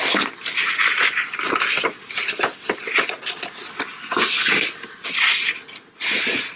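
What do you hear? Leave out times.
A bone folder drawn firmly along the folds of a sheet of designer paper, creasing its score lines: repeated short scraping strokes, with the paper rustling as it is handled and turned between them.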